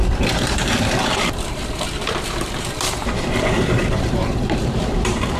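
Supermarket reverse vending machine taking back empty plastic bottles: a rush of mechanical noise lasting about a second as a bottle is drawn in, then a few sharp clicks.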